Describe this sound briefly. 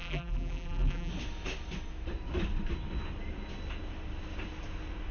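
Inside a moving single-deck bus: steady low road rumble and frequent fittings rattling while the bus runs. Later, a whine from the drive falls steadily in pitch as the bus slows, and the overall noise drops.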